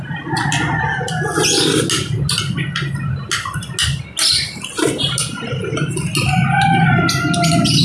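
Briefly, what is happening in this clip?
Small birds chirping, with short clinks of spoons and forks against plates and bowls.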